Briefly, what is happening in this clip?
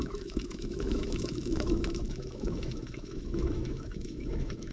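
Muffled underwater rush and gurgle of water moving over a submerged camera as it is carried through the water, swelling and fading in surges.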